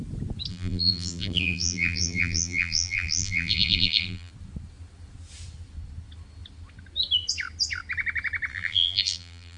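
A songbird sings two phrases a few seconds apart. Each is a run of repeated down-slurred whistled notes that ends in a fast trill. A low rumbling noise runs under the first phrase and fades about four seconds in.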